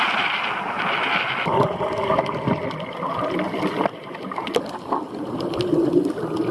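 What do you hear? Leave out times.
Water noise from a camera at the waterline and under water.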